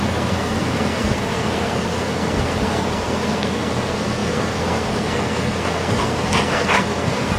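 Two dogs play-wrestling, one on its back mouthing the other, over a steady background hiss. In the last second or two comes a run of short, breathy bursts from the dogs.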